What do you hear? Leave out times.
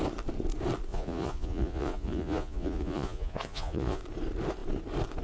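Close-miked eating: biting and chewing a crumb-coated spongy cake, with many small crackly mouth clicks at an uneven pace.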